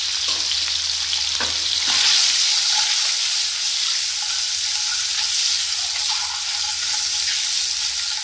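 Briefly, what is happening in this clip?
Whole hard-boiled eggs sizzling in hot oil in a frying pan as they fry until golden, with a few light knocks.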